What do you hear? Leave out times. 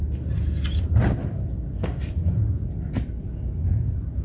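A handful of irregular light knocks and clicks.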